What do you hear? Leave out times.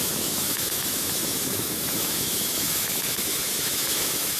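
Skis hissing steadily as they slide over snow on a ski-touring descent, with wind rushing past the microphone and a few light clicks.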